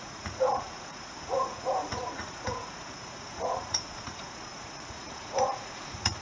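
Light metallic clicks and taps from small parts of a Honda CB125S cylinder head as a rocker and its shaft are worked into place by hand. Several brief pitched sounds come between the clicks and are louder than them.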